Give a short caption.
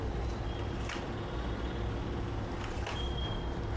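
ATM in use during a cash withdrawal: a string of mechanical clicks and clunks, a few short high beeps and two brief whirrs from the card and cash mechanisms, over a steady low hum.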